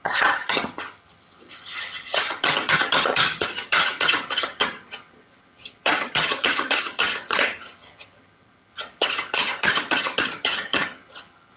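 A deck of tarot cards being shuffled by hand: quick runs of rapid card clicks and flicks, four or five runs of a second or two each, with short pauses between.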